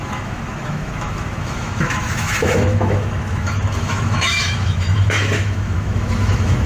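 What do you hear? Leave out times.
Paddle mixer for pellet-feed or compost mash running, its electric motor and worm gearbox giving a steady low hum while the paddles turn the mash in the trough.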